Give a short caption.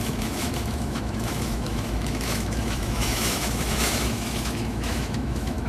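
Plastic packaging crinkling and rustling as a clothing item is unwrapped, with louder crackles now and then over a steady low hum.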